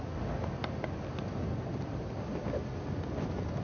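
A steady low rumble with a few faint clicks over it.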